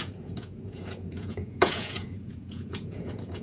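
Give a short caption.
Steel spoon scraping and tapping against a stainless steel bowl while mixing mashed potato with spices and oil. Faint.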